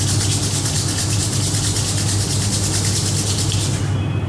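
Palms rubbed briskly together, skin on skin, in a fast, even rasping rhythm that stops abruptly about four seconds in. The hands are being warmed by friction before they are cupped over closed eyes.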